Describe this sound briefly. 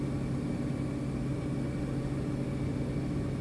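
Steady electrical hum of a few fixed low tones over a faint even hiss.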